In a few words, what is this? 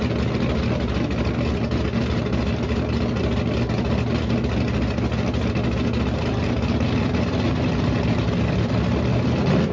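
race car engine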